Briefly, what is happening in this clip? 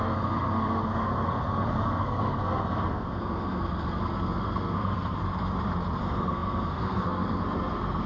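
Oliver 70 tractor's six-cylinder gasoline engine running steadily while the tractor is driven.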